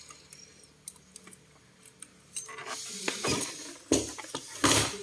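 Handling noise from a plastic-cased inverter being shifted on a wooden workbench. After a quiet start come rustling and scraping, then three sharp knocks in the last second and a half.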